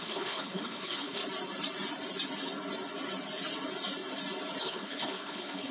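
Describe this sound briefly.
Sliced lotus root frying in a wok: a steady sizzling hiss, with a metal spatula clicking and scraping against the pan many times as the food is stirred.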